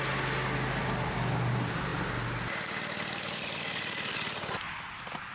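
Small engine of a homebuilt mini bike running as it is ridden, rising in pitch about one and a half seconds in, then fading over the last second.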